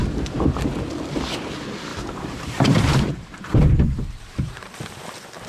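Canoe carried through overgrown brush: the hull knocks against branches amid scraping and rustling of vegetation. There are several sudden knocks, the loudest about three and a half seconds in.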